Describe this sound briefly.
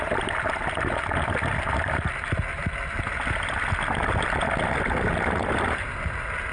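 Water rushing and gurgling around an underwater camera as a diver on a boat-towed tow board is pulled through the sea. It starts quieter.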